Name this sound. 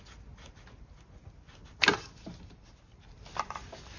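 hand tools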